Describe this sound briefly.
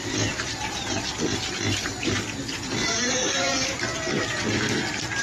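A pen of young piglets feeding, snouts in scattered grain on a concrete floor, making dense clicking and snuffling throughout.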